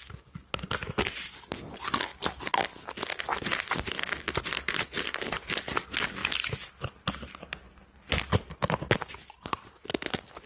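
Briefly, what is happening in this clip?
Close-miked crunching and crackling as a brittle, flaky layered slab is bitten and crushed at the mouth: a dense run of sharp crackles with a few brief pauses.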